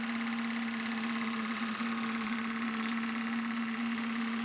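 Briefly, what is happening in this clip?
Graupner 5000 model steam engine running steadily, driving a small water pump, with a constant hum and mechanical clatter. Water from the pump's hose splashes into a bucket.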